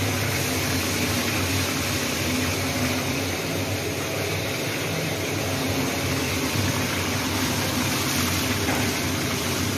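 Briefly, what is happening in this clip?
Masala-coated trout deep-frying in hot oil in a wok over a gas burner: a steady, unbroken sizzle with a low rush beneath it.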